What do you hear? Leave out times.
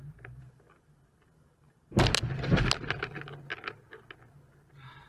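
Low-speed car collision heard from inside the car.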